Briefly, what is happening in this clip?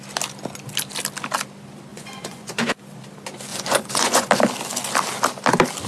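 Hands kneading and squeezing thick slime, making a dense, irregular run of sticky crackling and popping clicks.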